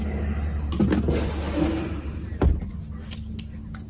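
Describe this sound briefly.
Small clicks and knocks of cosmetic bottles and items being handled on a table.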